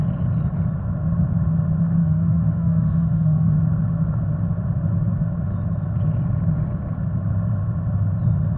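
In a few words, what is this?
hum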